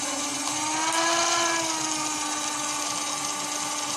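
CD Doctor disc repair machine running its repair cycle, its motor spinning the disc with a steady hum. The pitch rises a little about a second in and settles back, with two small clicks near the start.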